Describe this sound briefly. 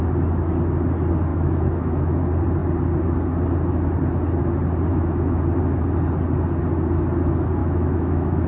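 Steady cabin noise inside a Boeing 737-8: the low drone of its CFM LEAP-1B engines under a constant rush of airflow, with no change in pitch or level.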